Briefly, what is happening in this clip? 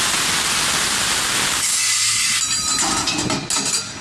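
Laser pipe cutting machine cutting thin-walled metal tube.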